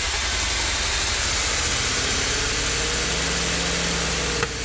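Old bread truck's carbureted gasoline engine running with a steady low rumble, its pitch rising slowly and falling back about midway as it is revved.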